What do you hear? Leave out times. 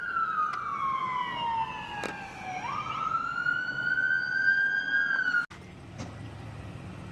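Emergency vehicle siren sounding a wail: it rises, holds, slides slowly down, sweeps quickly back up.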